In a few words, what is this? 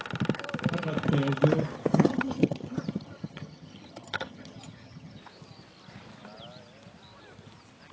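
horse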